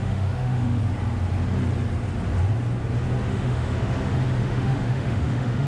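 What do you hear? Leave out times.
Speedboat's three Yamaha 250 outboard motors running steadily at cruising speed, a low drone under the rush of the churning wake and wind.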